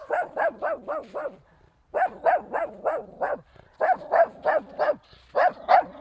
Kruhelska, Przemyśl, Poland - (68) Dogs barking on the way to The Tatars Barrow and The Zniesienie Hill
Binaural recording of dogs barking on the way to The Tatar's Barrow and The Zniesienie Hill.
recorded with Soundman OKM + Sony D100
sound posted by Katarzyna Trzeciak